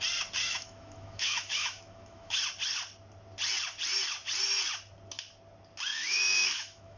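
Hitachi cordless drill-driver run in short trigger pulls, six brief spins of about half a second each. The last run is longer and winds up in pitch before holding steady.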